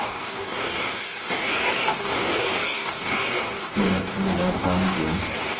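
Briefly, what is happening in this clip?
A hand-held abrasive pad is rubbed back and forth over the curved sheet metal of a metal sculpture, making a continuous scrubbing hiss.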